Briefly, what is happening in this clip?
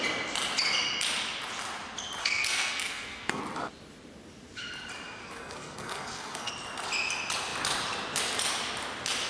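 Table tennis rally: the ball clicking rapidly back and forth off the paddles and the table, in several bursts with short lulls between.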